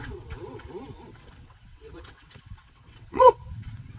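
Maasai men's voices chanting as they walk in procession: a run of short, low calls in the first second, then one loud rising-and-falling shout near the end.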